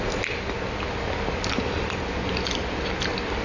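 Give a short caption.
Close-miked chewing and mouth sounds of a person eating soft mashed potato topped with beef chili, with scattered small wet clicks and smacks.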